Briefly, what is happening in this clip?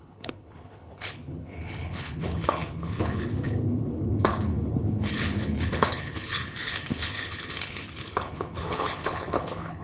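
Fingers sorting and picking up black peppercorns and other whole spices on a stainless steel plate.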